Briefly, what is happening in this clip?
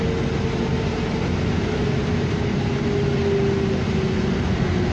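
Cabin noise of a 2007 New Flyer D40LFR diesel transit bus under way: steady engine and road rumble.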